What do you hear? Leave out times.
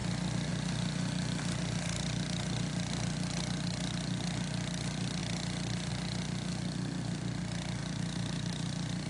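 Two-stage gas snow blower's single-cylinder engine running steadily while the machine clears snow, growing slightly fainter as it moves off along the cleared path.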